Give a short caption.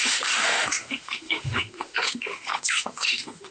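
Close-miked mouth sounds of a man drinking Coca-Cola from a plastic bottle: irregular gulps, swallows and wet clicks.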